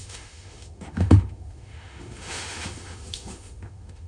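Handling noise from a leather shoulder bag being moved: a soft knock a little over a second in, then a brief rustle.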